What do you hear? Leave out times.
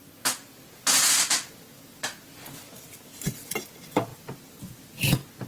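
Sharp clicks and knocks from metal feeding tongs being handled and tapped around a reptile enclosure.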